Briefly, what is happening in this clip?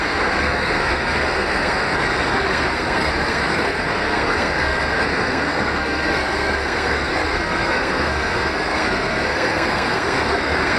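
Inside an R68A subway car running along the line.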